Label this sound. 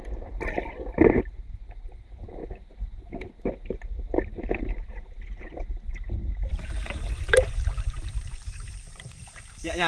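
water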